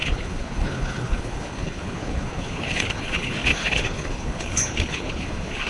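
Wind buffeting the microphone with a steady low rumble, and scattered light clicks and rattles of a spinning rod and reel being handled and laid on wooden dock boards, in small clusters near the start and in the second half.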